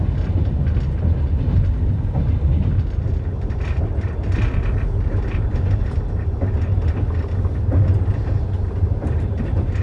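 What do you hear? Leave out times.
Running noise inside a Soviet-era Ammendorf-built sleeper carriage at speed: a steady low rumble of wheels on rail, with faint scattered clicks and rattles.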